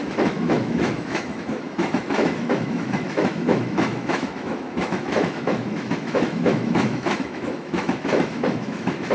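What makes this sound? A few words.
passenger train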